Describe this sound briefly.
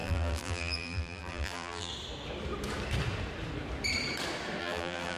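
Badminton rallies: rackets sharply hitting a shuttlecock, with short high squeaks of court shoes on a wooden sports-hall floor, all echoing in a large hall. Indistinct voices sound in the background.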